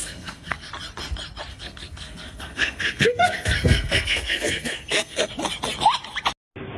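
People laughing, several voices, breaking out louder about halfway through over a quick run of short rasping pulses; the sound cuts off abruptly near the end.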